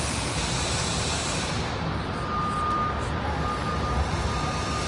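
Steady rumble of urban traffic or transport, with a thin steady whine coming in about halfway.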